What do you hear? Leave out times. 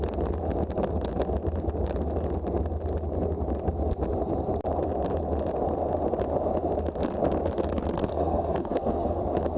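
Wind rushing over an action camera's microphone while riding a road bike at speed: a loud, steady low rumble.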